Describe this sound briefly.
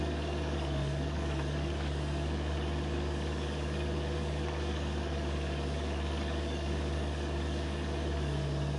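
Mini excavator engine running steadily, its note shifting slightly a few times.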